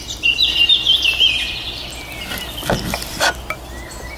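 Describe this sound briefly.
Several songbirds chirping and singing at once, quick overlapping twittering phrases going on without pause.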